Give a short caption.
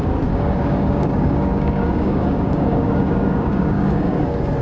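Car engines on a race circuit accelerating hard, their pitch climbing again and again as they rev up through the gears, over a steady low rumble.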